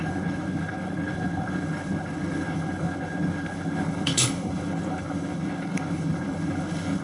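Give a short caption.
Pot of aloo gosht curry simmering on a low flame.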